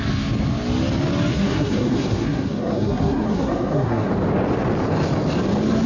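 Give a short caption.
Ford Escort Mk2 rally car's engine revving hard as it launches from the sprint start and accelerates away, its pitch climbing and dropping through gear changes.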